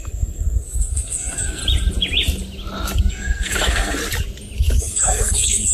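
Several birds chirping and calling from about half a second in, over a low, irregular rumble.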